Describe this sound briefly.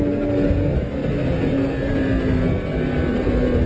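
Racing snowmobile engine running hard at high revs, its pitch wavering up and down with the throttle through the corners.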